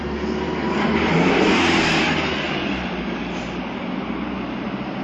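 A road vehicle passing close by on a city street, its engine and tyre noise swelling to a peak about two seconds in and then fading back into steady street traffic.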